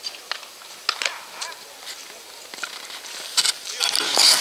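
A few faint scattered knocks, then a cluster of loud, sharp clicks and knocks close to the microphone beginning about three and a half seconds in.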